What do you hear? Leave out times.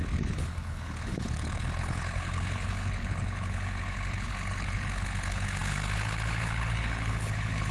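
Ursus C-4011 tractor's diesel engine running steadily while driving across a sloping field, growing steadily louder as it comes closer.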